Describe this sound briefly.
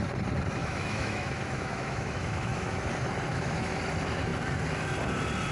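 Burning truck cab: the steady low roar of a large fire, growing slightly louder.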